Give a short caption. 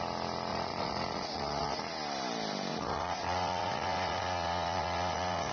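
Two-stroke chainsaw cutting sengon (albizia) logs.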